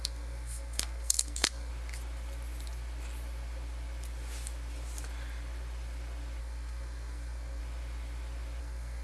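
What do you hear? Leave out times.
A plastic lipstick tube being handled and opened.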